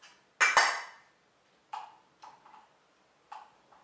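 A loud, sharp clack about half a second in, then several light clinks of a metal spoon against a small container as baking powder is scooped and measured.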